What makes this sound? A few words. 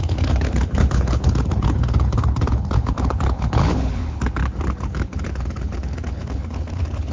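race car engine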